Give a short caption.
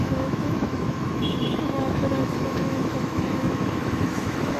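Wind rushing over the microphone on a moving motorbike, with engine and road noise underneath as a steady loud roar.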